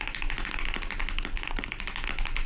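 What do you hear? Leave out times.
Fast, continuous typing on a TOFU65 mechanical keyboard with Alpaca V2 linear switches, PC plate and PBT keycaps: a dense stream of key clacks, broken only by a few brief pauses.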